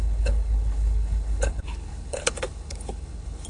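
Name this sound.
ratchet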